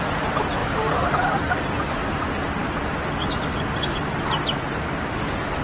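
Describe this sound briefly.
Backyard chickens clucking softly.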